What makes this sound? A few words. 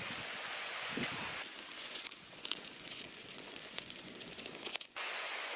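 campfire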